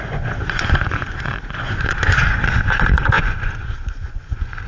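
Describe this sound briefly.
Air rushing over a wingsuit in flight and across the camera's microphone.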